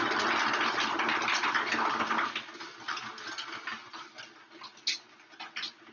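Vitamix blender running steadily on a smoothie with ice, falling away sharply about two seconds in. Scattered light clicks follow.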